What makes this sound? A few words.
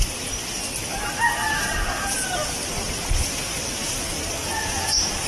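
rooster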